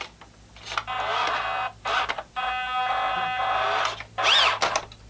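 Electric drive motor and gears of a 1/14 WLtoys 14600 RC dump truck whining in several short spurts as it drives with a heavy rock in its raised tipper bed. A quick rising and falling whine and a sharp click come near the end.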